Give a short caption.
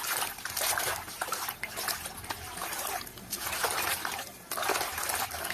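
Water sloshing and swishing in a plastic basin as a rubber-gloved hand stirs tunjung (iron sulfate) powder into mordant water to dissolve it, in irregular strokes.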